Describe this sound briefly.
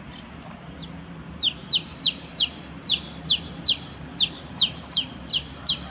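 Young chicks peeping.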